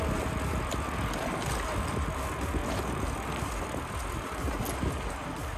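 A bicycle riding along a gravel and concrete path: a steady rumble of wind on the microphone and the knobby front tyre rolling, with a few faint ticks.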